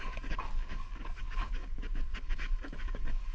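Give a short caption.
Close handling noise of aerosol spray paint cans and a backpack being packed: many short clicks, knocks and rustles over a steady low rumble.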